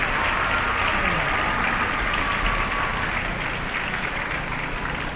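Audience applauding with a steady, dense patter of clapping.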